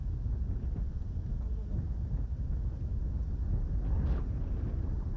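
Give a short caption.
Wind buffeting the microphone outdoors: a steady low rumble.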